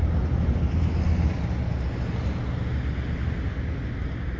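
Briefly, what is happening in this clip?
Street traffic and vehicle engines running.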